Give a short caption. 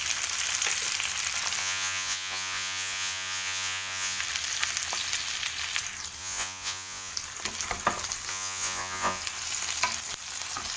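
Prawns frying in butter in a nonstick pan, a steady sizzle.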